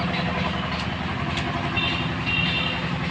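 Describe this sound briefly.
An engine running steadily, a low even drone, with a few faint clicks.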